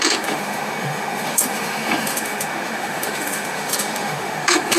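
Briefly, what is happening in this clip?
Sharp metallic clicks and clinks of a chuck key and steel jaws as a workpiece is adjusted in a four-jaw lathe chuck: a handful of separate clicks.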